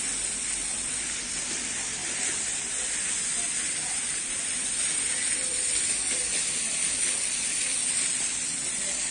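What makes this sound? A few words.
fountain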